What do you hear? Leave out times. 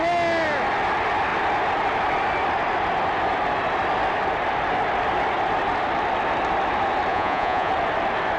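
Baseball stadium crowd cheering and applauding a home run, a dense steady roar that runs on without a break.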